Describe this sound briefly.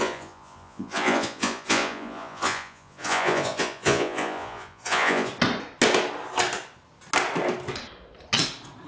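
A fingerboard (miniature finger skateboard) ridden on a tabletop and a brick ledge.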